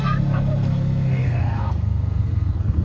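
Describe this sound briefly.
Side-by-side UTV engine running under throttle as it drives over rough field ground.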